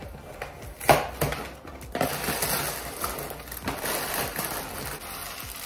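A sharp knock about a second in, then steady crinkling and rustling of a Rice Krispies box's plastic liner, with the puffed rice cereal starting to pour into a pan of melted marshmallow near the end.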